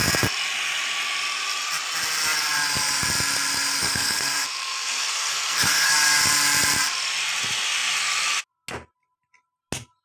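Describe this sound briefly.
Hitachi angle grinder with a cutting disc running under load as it cuts through the copper windings of a power-tool armature.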